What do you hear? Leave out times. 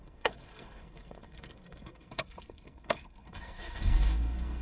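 Keys clicking and jangling in the ignition.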